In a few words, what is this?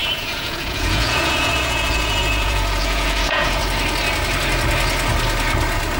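car engine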